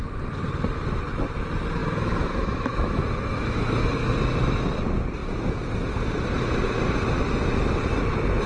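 Kawasaki Versys 650's parallel-twin engine running steadily while riding at street speed, mixed with wind and road noise.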